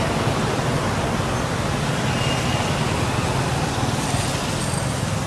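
Steady, even rumbling hiss of background noise with no distinct events. Faint thin high-pitched tones come and go from about three and a half seconds in.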